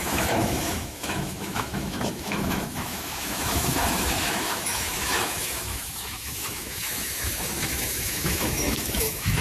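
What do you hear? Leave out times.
Dry hay rustling as armfuls are pulled off a trailer and carried, with a few sharp crackles among the rustle.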